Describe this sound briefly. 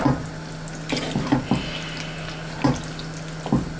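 Wooden spatula stirring a thick tomato sauce with chunks of chicken and vegetables in a white stone-coated sauté pan: wet squelching with irregular sharp clacks of the spatula against the pan, over a steady low hum.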